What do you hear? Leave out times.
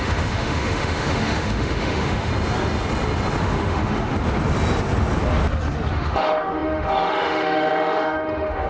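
A freight train's cars rolling past with a steady rumble and clatter of steel wheels on rail.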